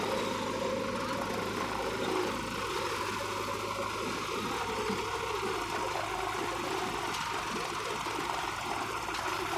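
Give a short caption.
New Holland 3630 tractor's diesel engine running steadily as the tractor tries to drive out of a soil trench.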